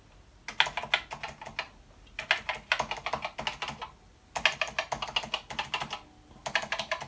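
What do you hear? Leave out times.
Keys on the numeric keypad of a Commodore PET 8032 business keyboard being pressed one after another to test them, in quick runs of clicks separated by short pauses.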